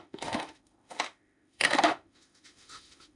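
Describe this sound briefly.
Metal parts of a hydraulic bottle jack clinking, knocking and scraping as they are handled and worked on.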